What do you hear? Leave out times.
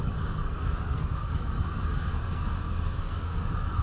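Motorcycle riding along a road at speed: engine and road rumble under steady wind noise on the microphone.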